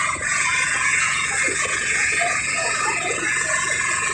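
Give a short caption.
A small wooden outrigger boat (bangka) underway: its motor runs steadily, with water and wind noise on the microphone.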